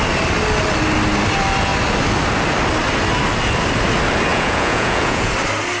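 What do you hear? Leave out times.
Corded handheld electric angle grinder running loud against a steel door frame, grinding the metal.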